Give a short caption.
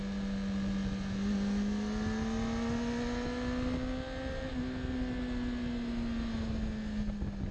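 Sport motorcycle engine heard from the rider's seat while riding, its note slowly rising and falling with the throttle through the bends, over a steady rush of wind noise.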